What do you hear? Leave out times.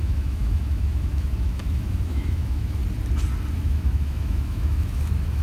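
Airliner cabin noise as the jet moves on the ground.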